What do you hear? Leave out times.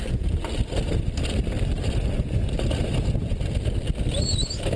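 Mountain bike rattling and crunching at speed down a rough dirt and gravel trail, with many small knocks and clatters from the bike and heavy wind rush on the microphone.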